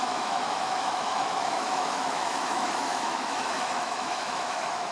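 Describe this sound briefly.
An Odakyu electric commuter train running through a station at speed without stopping.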